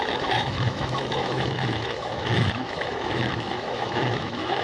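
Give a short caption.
A Plarail battery-powered toy train's small electric motor and gearbox running steadily as its plastic wheels roll along plastic track, heard up close from the camera riding on the train, with a low hum that comes and goes and occasional short clicks.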